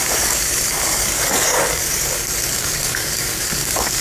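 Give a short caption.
Marinated pork riblets sizzling steadily on an electric tabletop grill, with a few soft chewing and chopstick sounds close to the mic.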